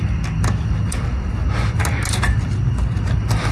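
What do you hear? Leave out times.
Scattered light clicks and taps of jumper wires and an alligator clip being handled at a mower's starter solenoid, while the hot-wire connection is checked. A low steady hum runs underneath.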